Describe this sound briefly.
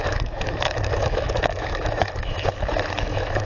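Mountain bike riding fast down a rough dirt trail: steady wind buffeting the microphone, with tyre noise and constant small knocks and rattles from the bike over stones and roots.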